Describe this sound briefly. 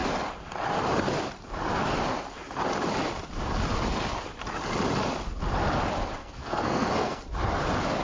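Skis sliding over snow in quick linked turns.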